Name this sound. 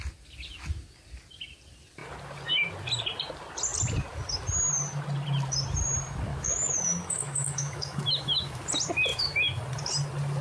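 chicken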